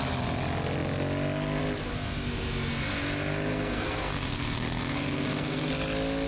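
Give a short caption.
Motorcycle engine heard while riding, its pitch rising and falling repeatedly as the revs change, over a steady rush of wind.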